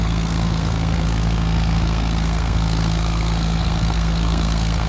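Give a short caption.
Tractor engine running at a steady speed: a loud, even engine drone that holds the same pitch throughout, with no revving.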